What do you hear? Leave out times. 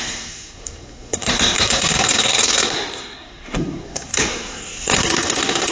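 Pneumatic rivet gun hammering rivets into the engine baffle's retaining strip: three bursts of rapid blows, the last one short, with a couple of single knocks between.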